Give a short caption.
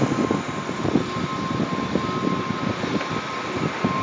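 Construction work noise: a steady machine drone with irregular knocking and clatter through it, and a thin high tone that cuts in and out.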